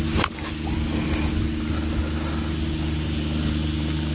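A golf wedge striking the ball on a short approach shot: one sharp click about half a second in, over a steady low hum.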